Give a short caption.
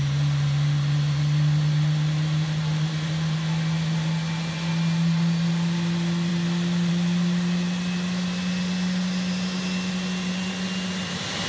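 GE90-115B turbofan on a Boeing 777-300ER spooling up during engine start: a loud low hum slowly rising in pitch.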